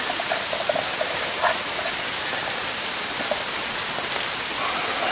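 Steady hiss of a campfire, with a tin can of water and mushrooms boiling on it.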